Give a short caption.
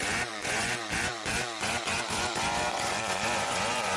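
Two-stroke Stihl chainsaw running under load as it saws through a large log, its engine pitch wavering up and down as the bar bites into the wood.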